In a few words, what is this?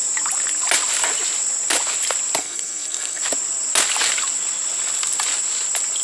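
insect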